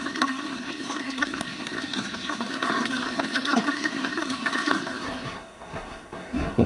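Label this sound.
water tap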